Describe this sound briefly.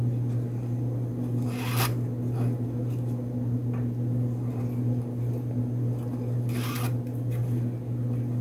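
Macramé cords rasping as they are pulled through and drawn tight into knots.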